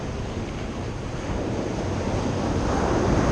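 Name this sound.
sea waves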